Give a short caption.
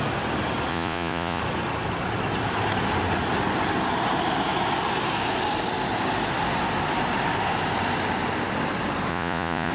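Road traffic with route buses and cars driving past and pulling away: continuous engine and tyre noise, the engine hum swelling and fading as vehicles move off.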